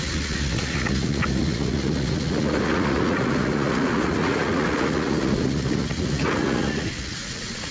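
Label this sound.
wind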